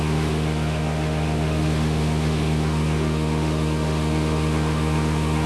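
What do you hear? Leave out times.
Morbark wood chipper running at a steady speed, its engine a loud, even drone.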